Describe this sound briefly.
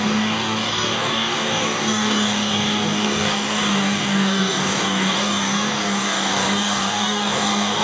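Light Limited Pro Stock pulling tractor's 466-cubic-inch diesel engine at full throttle under load, pulling the sled down the track. A loud, steady drone that holds its pitch throughout.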